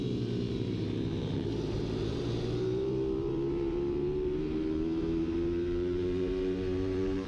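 Pit bike supermoto engine heard close up from the bike on track: the revs ease a little through a corner, then rise steadily for about five seconds under acceleration. Near the end the pitch drops suddenly with a gear change.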